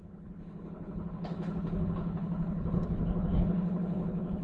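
Car engine idling with a steady low drone, growing louder throughout, with a few light clicks over it.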